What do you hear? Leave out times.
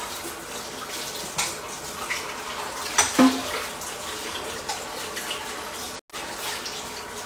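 Kitchen sounds.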